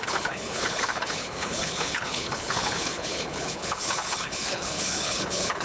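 Model horizontal mill engine running, its valve gear and rods making a quick, uneven clicking and ticking over the background chatter of a crowd.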